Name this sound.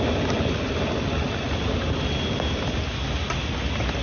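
ambience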